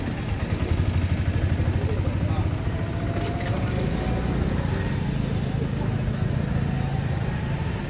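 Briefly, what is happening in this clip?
Street traffic running steadily.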